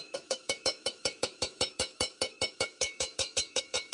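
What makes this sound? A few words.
welding arc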